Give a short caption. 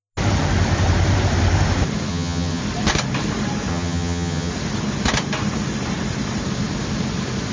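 Folder gluer (carton pasting machine) running steadily, with a few sharp clicks over the run.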